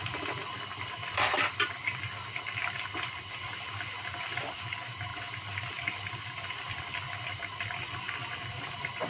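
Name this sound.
boiling stew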